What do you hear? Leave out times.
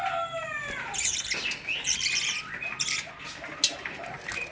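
Budgerigars chattering.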